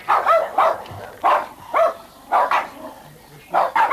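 Small Jack Russell-type terriers barking, about ten sharp barks in quick pairs and clusters.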